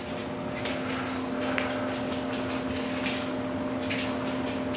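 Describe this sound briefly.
A French bulldog's claws tapping and clicking on a hardwood floor, with a tennis ball knocking and rolling on the boards, as the dog runs with the ball. Under it is a steady low hum.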